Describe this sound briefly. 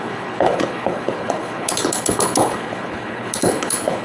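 Scattered metal clinks and clicks of pliers and tools on a blender motor's shaft as the cooling-fan nut is tightened.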